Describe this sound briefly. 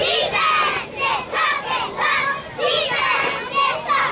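Sideline crowd and young players shouting and cheering during a youth football play, many high-pitched voices yelling over one another.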